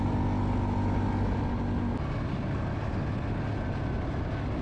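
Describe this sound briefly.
ATV engine running steadily as it is driven slowly over a dirt pasture lane.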